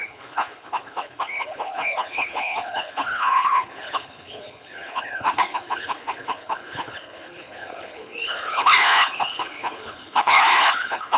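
Chickens clucking in quick runs of short notes, then a rooster crowing twice in the second half.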